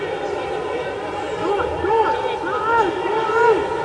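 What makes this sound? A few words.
player shouts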